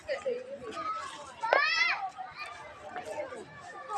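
Children's voices at play with scattered talk, and one loud high-pitched call that rises and falls about two seconds in.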